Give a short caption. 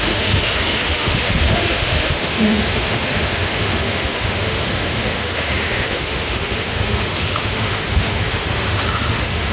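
Heavy rain pouring steadily onto waterlogged ground and leaves, a continuous hiss of water.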